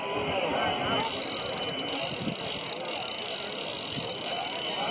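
Crowd of many people talking at once, a steady babble of overlapping voices with no single voice standing out.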